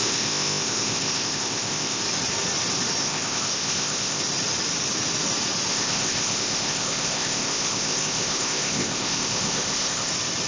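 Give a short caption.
Steady running noise of a glass-parts production line and its conveyor: a continuous strong hiss over lower machine noise.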